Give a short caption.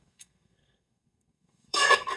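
Metal spoon and fork scraping and clinking against a metal muffin tin as food is scooped out, in irregular bursts with short pauses between them.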